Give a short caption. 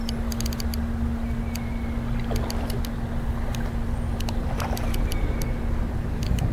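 Rough rumbling handling noise from a phone rubbing against a hand and plaid shirt while a smallmouth bass is fought on a Shimano Aldebaran BFS baitcasting reel, with a steady low hum and scattered sharp clicks from the reel and tackle.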